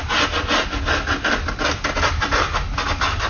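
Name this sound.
pen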